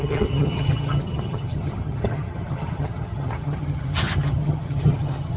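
Low, steady outdoor background rumble with a few soft knocks and clicks, the sharpest about four seconds in and a dull thump just after.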